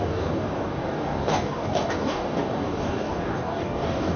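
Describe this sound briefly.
Steady low hum of indoor airport-terminal ambience, with a few light clicks and knocks scattered through it.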